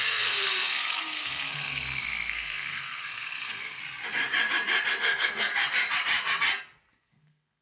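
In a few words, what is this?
metal file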